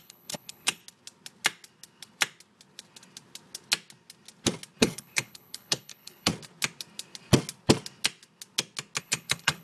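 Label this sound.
tapping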